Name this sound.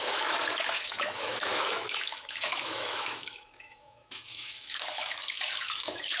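crumbling into water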